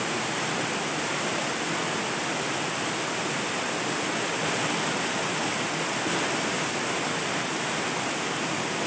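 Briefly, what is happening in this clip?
River water flowing, a steady, unbroken rush of running water.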